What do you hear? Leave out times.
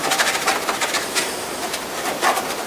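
Stiff paintbrush dabbing and scrubbing thick acrylic paint onto a canvas in short strokes.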